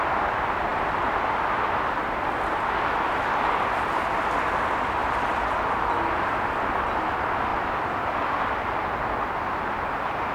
Bossen Park - MSP 12L Arrivals
Arriving aircraft landing on runway 12L at Minneapolis/St Paul International Airport recorded from the parking lot at Bossen Park